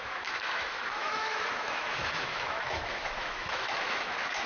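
Ice hockey in play: skate blades scraping the ice, with repeated sharp clacks of sticks and puck.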